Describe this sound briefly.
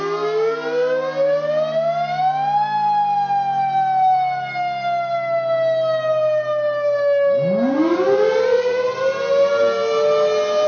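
Several outdoor warning sirens (a Thunderbolt 1000B, Federal Signal 2001-130DC, Modulator 6048 and Model 2T) sounding a wail together, their pitches rising and falling out of step.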